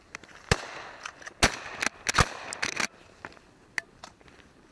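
Shotgun shots fired at ducks: three loud shots about three-quarters of a second apart, among a scatter of quieter sharp cracks.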